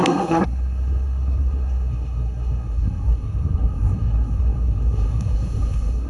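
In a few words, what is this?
car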